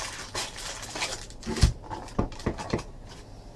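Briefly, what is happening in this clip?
A cardboard trading-card mini box and a foil card pack being opened by hand: scattered crinkling, tearing and rustling with a few soft knocks as the packaging is handled.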